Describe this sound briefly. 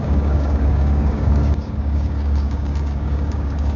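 Pontoon boat's outboard motor idling steadily.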